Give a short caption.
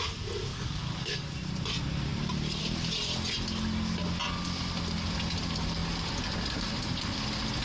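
Food frying and sizzling in a pan with utensils stirring and clinking, over a steady low rumble.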